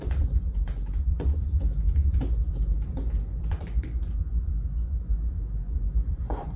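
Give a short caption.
Typing on a computer keyboard.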